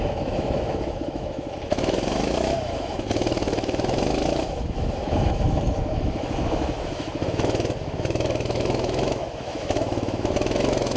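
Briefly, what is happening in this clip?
CT200U mini bike's small single-cylinder engine running under way, revving up and down again and again as the throttle is worked, with occasional rattles and knocks from the bike over rough ground.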